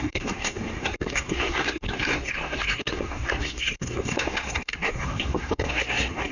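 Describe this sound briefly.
Close-miked chewing and wet mouth sounds of someone eating rice and curry by hand: many small, irregular smacks and clicks, faint throughout.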